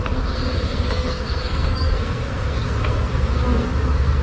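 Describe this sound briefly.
Honeybees humming steadily over an open hive box as a frame is pried loose and lifted out.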